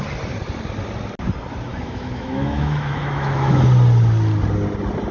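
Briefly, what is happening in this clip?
A run of high-performance cars accelerating away one after another, each one loud with an engine note that climbs or falls in pitch as the car revs and passes. Among them is a BMW M4 with its twin-turbo straight-six. The sound breaks off several times where one pass gives way to the next.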